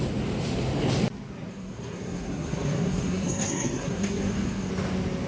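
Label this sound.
suitcase wheels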